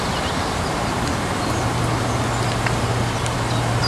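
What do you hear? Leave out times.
Outdoor field ambience.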